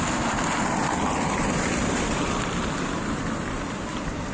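Tatra T3 tram running along the rails: a steady rumbling noise that swells slightly about a second in, then eases off.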